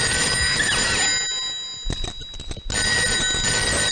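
A telephone ringing, two rings, the second starting about three seconds in, with a few faint knocks in the gap between them.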